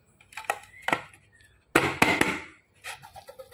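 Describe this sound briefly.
Metal kitchen handling: a knife scraping around the inside of a round aluminium cake tin and tins clinking and knocking on a tiled floor, in scattered clinks and scrapes.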